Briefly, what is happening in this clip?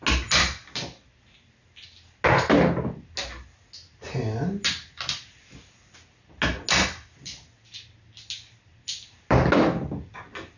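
Dice and clay chips clacking on a home craps table in a handful of separate sharp knocks.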